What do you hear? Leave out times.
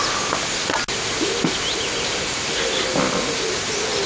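Outdoor ambience.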